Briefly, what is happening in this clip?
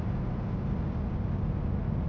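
Spacecraft rocket engines firing under thrust, a sound-design effect: a steady, low rushing rumble that grows slightly louder.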